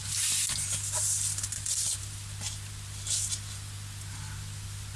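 Paper record sleeves of 7-inch singles rustling as they are handled and turned, in a few short scrapes, over a steady low hum.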